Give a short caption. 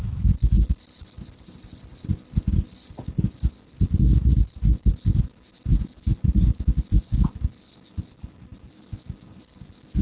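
Tesla Model 3 cabin fan air buffeting the microphone.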